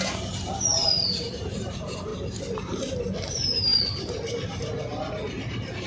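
A bird's short, high, falling whistle, heard twice about two and a half seconds apart, over faint background voices and light handling of metal parts.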